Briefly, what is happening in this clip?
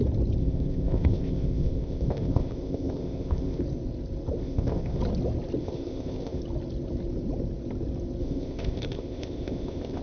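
Low wind-and-water rumble on an open boat deck, with a steady electric hum from a bow-mounted trolling motor.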